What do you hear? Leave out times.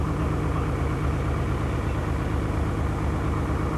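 A light aircraft's piston engine running steadily with a low, even drone.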